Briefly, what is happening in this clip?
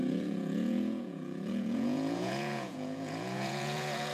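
Racing side-by-side UTV engine revving hard, its pitch rising and falling over and over as the throttle is worked on and off, with brief lulls between pulls.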